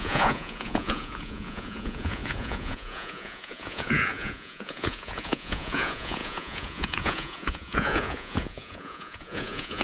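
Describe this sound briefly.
Mountain bike riding down a dirt trail: tyres rolling over dirt and rocks, with the bike clattering and rattling over bumps throughout.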